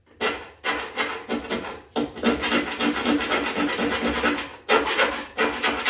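Hand file rasping on sheet steel in quick back-and-forth strokes, enlarging a drilled snorkel mounting hole in the Land Cruiser's body, with two short pauses.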